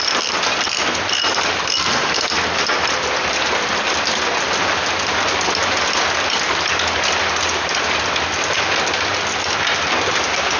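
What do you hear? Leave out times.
Ratchet clicking and metal clinks at a dirt bike's rear axle as the axle nut is loosened and taken off, over a steady hiss.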